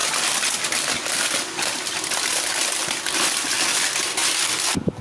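Aluminium foil being crinkled and pressed by hand, a dense run of crackling that stops abruptly about four and a half seconds in.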